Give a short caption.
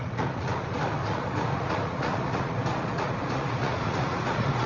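Steady low hum of workshop machinery.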